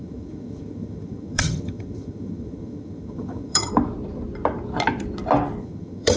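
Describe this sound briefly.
Irregular small clicks and taps of micarta knife handle scales, screws and washers being handled and pressed onto a Benchmade 375 Adamas fixed-blade's skeleton handle, hard pieces knocking against each other and the wooden table.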